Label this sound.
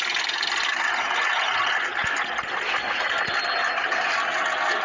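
toy tractor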